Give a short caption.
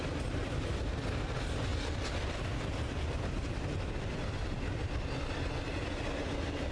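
Intermodal freight train's double-stack container cars and trailer flatcars rolling past close by: steady, unbroken noise of steel wheels running on the rails.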